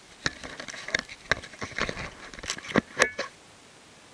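Handling noise of a camera being fitted in its mount: a run of clicks, knocks and scrapes, ending in a sharp click about three seconds in.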